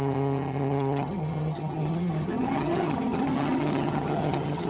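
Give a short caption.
Car engine heard from the cabin, sped up with the time-lapsed picture so it sounds high-pitched and fast.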